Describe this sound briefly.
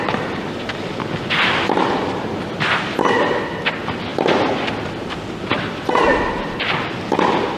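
Tennis rally.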